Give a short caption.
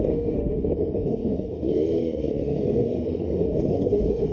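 Two-stroke Beta XTrainer dirt bike engine running under load as it is ridden, its revs rising and falling several times, over a steady rushing noise.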